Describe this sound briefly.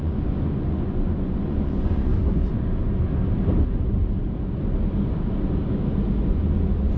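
Car driving at highway speed: a steady, even low rumble of tyres on the road and the engine.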